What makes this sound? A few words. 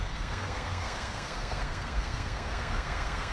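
ocean waves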